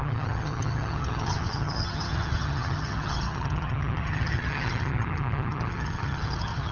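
Steady low wind rumble on the microphone, with a faint high ticking from a spinning reel being cranked.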